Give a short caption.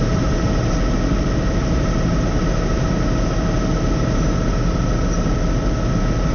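Helicopter in steady flight: a loud, unchanging low drone of rotor and engine with a steady high whine over it.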